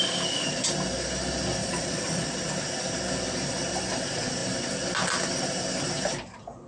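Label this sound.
water tap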